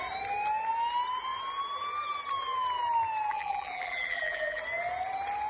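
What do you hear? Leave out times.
Civil Protection ambulance siren wailing slowly.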